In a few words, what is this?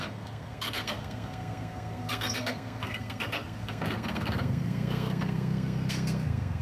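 excavator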